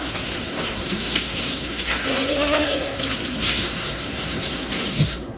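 Water running from a kitchen tap into a stainless steel sink, with hands rinsing under it; the water is shut off about five seconds in.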